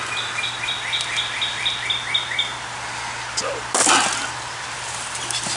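A bird calling: a quick run of about a dozen high chirps, four or five a second, over the first couple of seconds. About four seconds in comes a single sharp knock.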